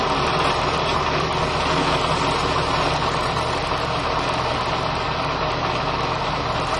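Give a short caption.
Drill press running steadily with a 5/16-inch four-flute end mill in the chuck, milling a slot in metal as the work is fed across on a cross-slide vise, taking a shallow cut of about eight thousandths of an inch.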